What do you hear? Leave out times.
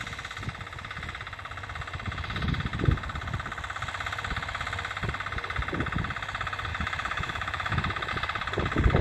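Walk-behind tractor engine running steadily under load while it pulls a ridger through the soil, growing slightly louder as it comes closer. A few low thumps come through.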